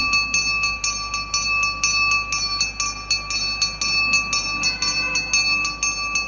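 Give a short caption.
A temple hand bell rung continuously with rapid, even strokes, its steady ringing tones sustained throughout.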